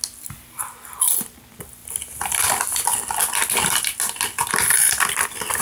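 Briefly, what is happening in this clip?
Crunchy Cheetos being chewed close to the microphone, with the snack bag crinkling as it is handled, in irregular bursts separated by short pauses.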